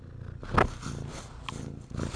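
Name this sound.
cat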